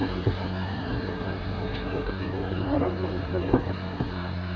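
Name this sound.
skid steer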